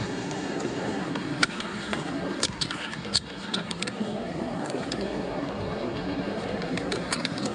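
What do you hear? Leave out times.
Shallow stream running over stones close by.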